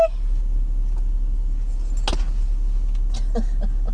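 Low steady rumble of a car's cabin in stopped traffic, with a few sharp light clicks scattered through it. A woman's held sung note trails off at the very start.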